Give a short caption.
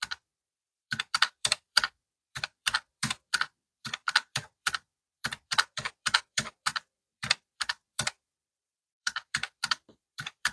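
Keys of a round-keyed desktop calculator tapped to enter a column of figures: sharp plastic clicks, singly and in quick irregular runs of two to four, with short gaps between.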